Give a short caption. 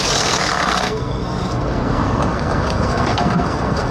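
Rally car service work: a steady mechanical hum.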